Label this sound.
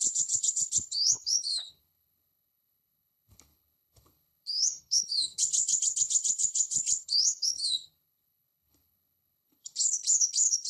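sunbird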